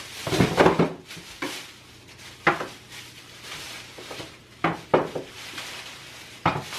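Kitchen clatter of dishes and utensils being handled and set down on a countertop: several separate sharp knocks and clinks, the loudest about half a second in, over a faint steady hum.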